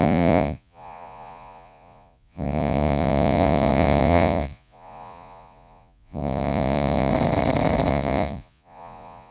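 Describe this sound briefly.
A bulldog snoring while asleep.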